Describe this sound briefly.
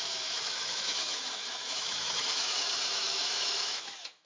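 Electric drill boring into the wooden hull to clear out wood.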